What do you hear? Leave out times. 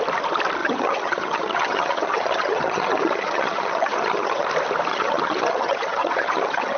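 River water flowing steadily, a continuous babble and trickle of running water.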